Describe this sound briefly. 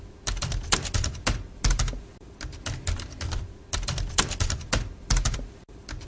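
Fast typing on a computer keyboard: uneven runs of sharp key clicks.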